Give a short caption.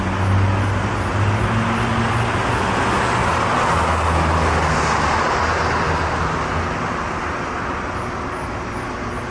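Street traffic: a car drives past.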